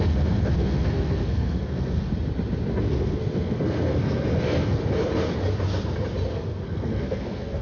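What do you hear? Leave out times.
Freight cars (tank cars, a flatcar and covered hoppers) rolling past at close range: a steady rumble of steel wheels on rail, with clickety-clack and scattered sharp clicks from the wheels.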